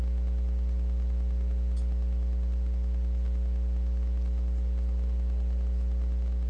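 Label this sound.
electrical hum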